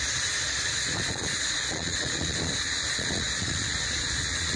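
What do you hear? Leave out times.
Steam locomotive No. 5485 hissing steadily and loudly as steam escapes around its cylinders.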